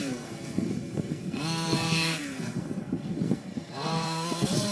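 Losi 5ive T 1/5-scale RC truck's two-stroke petrol engine revving up and easing off three times as it is driven, the pitch rising, holding high and then dropping with each burst of throttle.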